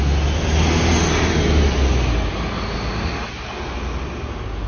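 Street traffic: a motor vehicle passes close by, a loud low rumble with road noise that is strongest for the first two seconds or so and then eases off.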